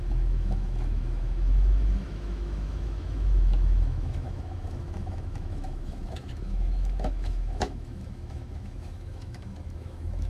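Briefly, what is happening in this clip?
Scattered light clicks and taps of wire leads and plastic parts being handled inside a printer, with a low rumble that swells and fades several times.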